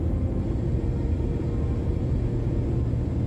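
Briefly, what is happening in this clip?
Airbus A321 cabin noise heard from a window seat.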